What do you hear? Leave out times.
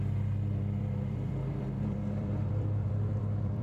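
Zero-turn riding mower's engine running steadily as it drives across the lawn.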